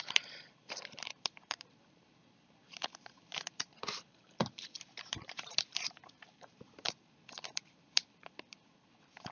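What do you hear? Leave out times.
Plastic card sleeves and card packaging crinkling and rustling as trading cards are handled and slid into sleeves, with scattered sharp clicks. It comes in irregular bursts with a few short pauses.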